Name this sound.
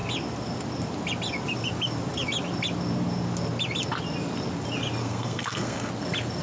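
chicken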